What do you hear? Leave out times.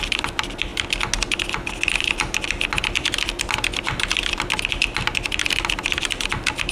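Continuous steady typing on a mechanical keyboard: vintage Cherry MX Black linear switches (1990 'Old Blacks', stems lubed with Krytox 205g0) in a Geonworks Frog with an aluminium plate and no foam or dampening. Dense, unbroken key clacks and bottom-outs with no pauses.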